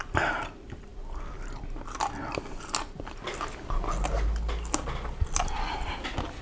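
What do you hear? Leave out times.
People eating duck larb.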